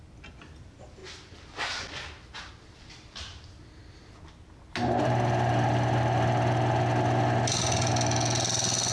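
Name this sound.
wood lathe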